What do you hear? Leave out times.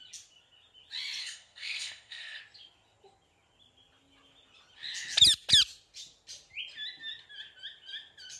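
Parrots calling: a steady run of short chirps and whistled notes, broken several times by loud, harsh squawks.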